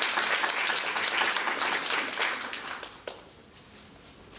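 Audience applauding: dense clapping that thins out and dies away about three seconds in, with one last lone clap.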